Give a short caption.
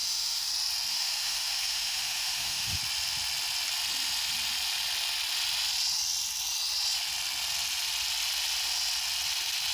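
Electric 5-in-1 epilator running steadily, its rotating tweezer head whirring as it is glided over a hairy leg.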